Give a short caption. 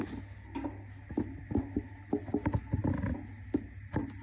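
Budgerigar hen shifting about in a wooden nest box: a string of sharp, irregular clicks and taps on the wooden floor and shredded-paper bedding.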